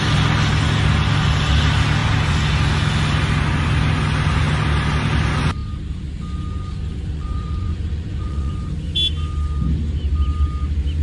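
Caterpillar 120 motor grader's diesel engine running steadily under load. After a cut about five and a half seconds in, the engine is quieter and a reversing alarm beeps steadily, a little under two beeps a second.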